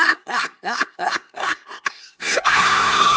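A person laughing in quick repeated bursts, about four a second, then breaking into one loud, long, high-pitched scream of a little over a second near the end.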